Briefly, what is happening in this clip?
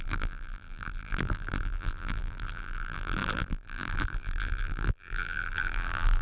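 Mountain bike ridden fast downhill over dirt, heard from a body- or bike-mounted action camera: tyres rumbling and rattling over the ground with many sharp knocks from bumps, and wind rumbling on the microphone.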